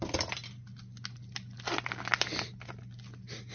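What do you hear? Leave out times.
A vacuum-sealed plastic packet of rye bread being torn open by hand, in scattered crackles and rips of the plastic at irregular moments.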